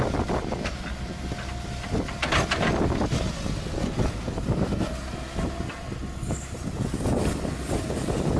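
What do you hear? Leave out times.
Liebherr 934 crawler excavator working, its diesel engine running under load with a steady whine.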